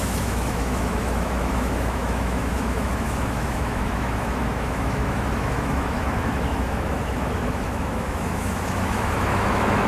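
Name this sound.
traffic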